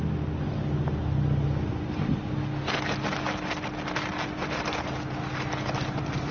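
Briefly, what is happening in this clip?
Low, steady engine rumble with a constant hum from a distant vehicle.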